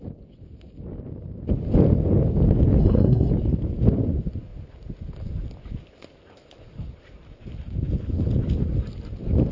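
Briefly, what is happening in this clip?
Footsteps through dry grass and brush with wind buffeting the microphone.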